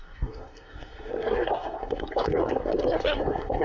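Shallow seawater sloshing and splashing close to the microphone, building up about a second in and growing louder.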